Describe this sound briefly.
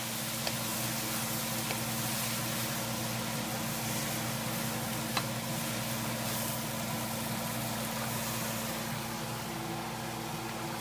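Sliced pork belly and shiitake mushrooms sizzling in a hot wok, stirred with a wooden spatula that clicks against the pan.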